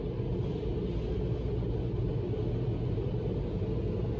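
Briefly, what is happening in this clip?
Automatic tunnel car wash heard from inside the car: a steady low rumble of the machinery.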